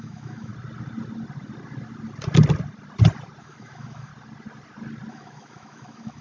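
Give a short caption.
Computer keyboard keys and mouse buttons clicking at an irregular pace, singly and in short runs.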